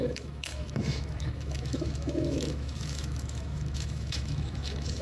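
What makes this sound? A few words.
pigeon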